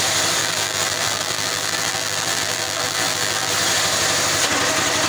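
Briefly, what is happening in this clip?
Small single-cylinder engine of a portable winch running steadily, driving the winch drum through a V-belt and gearbox.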